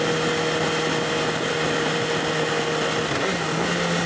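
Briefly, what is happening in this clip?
Sport bike engine heard from the saddle while riding.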